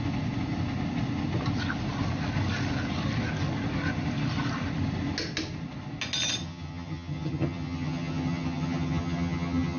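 Steady low rumble of a gas stove with pots of rice and broth boiling on it, with faint bubbling. A few sharp knocks come about five and six seconds in.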